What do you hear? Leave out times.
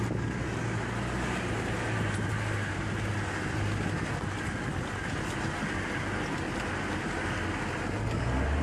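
Land Rover Defender 130's engine running as it drives a rough dirt track, heard from inside the cab.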